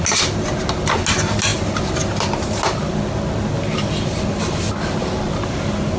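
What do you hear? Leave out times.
Zomei tripod being folded and handled.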